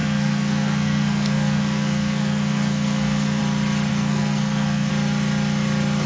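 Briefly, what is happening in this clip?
Steady electric machine hum in a tire shop.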